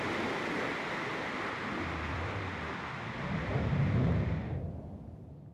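New Shepard booster's BE-3 rocket engine firing as the booster settles onto the landing pad: a steady rushing rumble that swells deeper about three and a half seconds in, then cuts off about four and a half seconds in and dies away. It is heard as the playback audio of a shared video.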